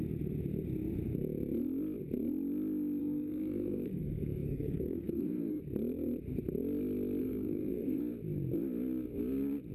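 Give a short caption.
Enduro motorcycle engine heard close from on board, revving up and dropping back again and again as the bike is ridden hard off-road.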